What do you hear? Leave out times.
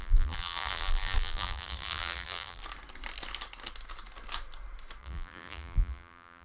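A 2015-16 Upper Deck Series 1 hockey card pack being torn open by hand.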